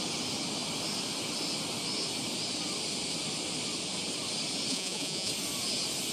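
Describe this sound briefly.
Outdoor city ambience: a steady low hum of distant traffic.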